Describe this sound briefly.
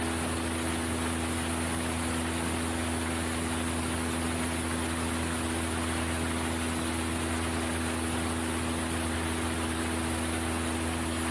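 Cessna 172's piston engine and propeller droning steadily in flight, with constant low tones under an even hiss.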